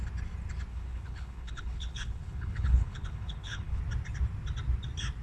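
Scattered short bird calls, irregular and overlapping, over a low steady rumble.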